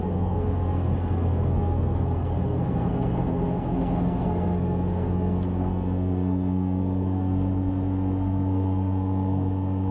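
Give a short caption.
Ford Fiesta rally car's engine heard from inside the stripped, roll-caged cabin, running steadily at cruising speed with road noise underneath.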